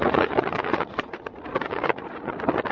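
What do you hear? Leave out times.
Wind buffeting the microphone in irregular gusts and rumbles.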